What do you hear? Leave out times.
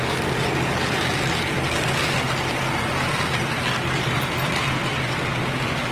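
HO-scale model train running on the layout, diesel locomotives hauling a double-stack container train.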